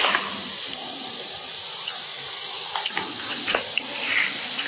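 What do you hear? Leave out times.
Steady high-pitched insect chorus, with scattered small clicks and rustles.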